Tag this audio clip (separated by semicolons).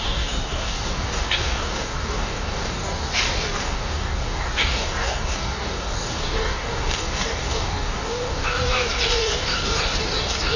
ambience; atmo; atmosphere; calm; day; field-recording; Finland; forest; insects; June; lakeside; no-Wind; quiet; summer; summer-cabin; warm